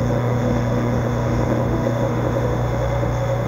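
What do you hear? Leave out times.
Fish-tank pump running with a steady hum and a faint even hiss.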